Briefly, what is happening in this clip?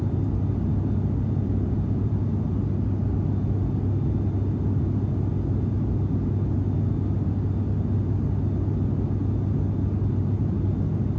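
Steady cabin drone of a turboprop airliner in flight: a strong, even propeller hum over an engine rumble.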